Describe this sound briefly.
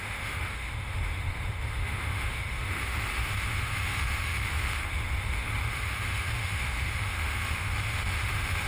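Wind rushing over a helmet camera's microphone during parachute canopy flight.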